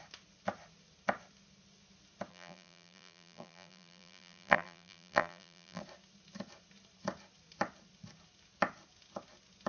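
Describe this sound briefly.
Kitchen knife slicing garlic cloves on a wooden cutting board.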